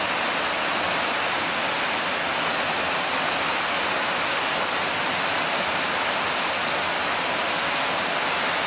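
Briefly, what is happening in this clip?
Smith River rapids: fast water rushing over rocks in a steady, loud whitewater rush.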